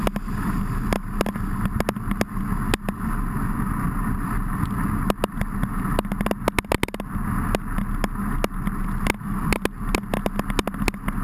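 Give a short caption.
Riding noise of a mountain bike in heavy rain, heard through a handlebar-mounted camera: a steady rumbling wash of wind and tyre noise, broken by dense, irregular clicks and knocks from the rough ride and the rain on the camera.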